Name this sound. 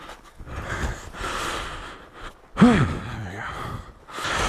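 breathing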